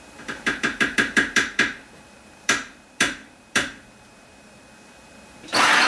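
A metal spoon knocked against a plastic food processor bowl to shake off almond butter: about ten quick taps, then three slower knocks. Near the end the food processor's motor starts and runs with a steady whirring and a thin high whine.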